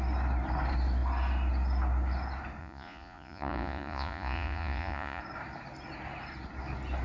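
A heavy vehicle running with a deep, steady rumble that fades away twice. A sudden loud knock comes about three seconds in.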